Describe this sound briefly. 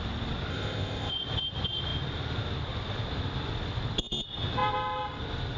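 Motorcycle riding through dense traffic: a steady low rumble of engine and road, with vehicle horns honking over it several times.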